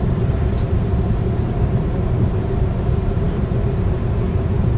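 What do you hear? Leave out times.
Steady low rumble of a moving passenger train heard from inside its rear car, with three short sharp clicks spread through it.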